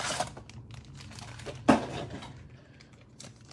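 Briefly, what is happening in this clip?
Hands tearing open a cardboard Donruss Optic trading-card blaster box and handling its foil card packs.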